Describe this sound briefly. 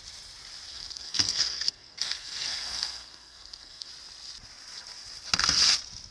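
Skis scraping and hissing over packed snow in turns.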